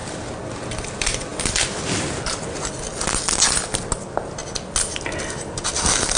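Kitchen knife cutting roughly through a red onion, skin and all, giving a handful of short, irregular crackling cuts and crinkles of the dry papery skin.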